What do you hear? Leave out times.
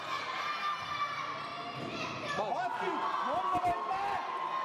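A handball bouncing on the sports hall floor as players dribble, among many children's high-pitched shouts and cheers echoing around a large hall.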